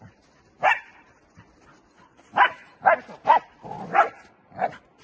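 Young Dutch Shepherd barking in short, sharp barks: one, then after a pause a quick run of about six, roughly half a second apart. These are drive barks from a dog held in an aggressive state while heeling in protection training.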